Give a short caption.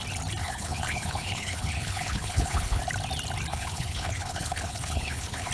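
Small pond waterfall trickling steadily over stacked stone ledges into a shallow pool.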